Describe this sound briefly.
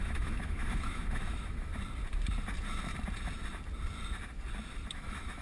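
Mountain bike ridden along a dirt forest singletrack: a steady low rumble of wind on the action-camera microphone, with tyre noise and scattered short rattles and knocks from the bike over bumps.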